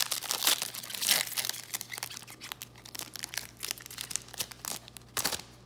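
Foil trading card pack being torn open and crinkled in the hands, a dense crackling that is loudest in the first second and a half, thins out, and ends with a short burst about five and a half seconds in.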